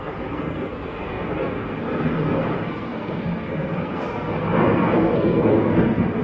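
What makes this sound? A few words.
jet engine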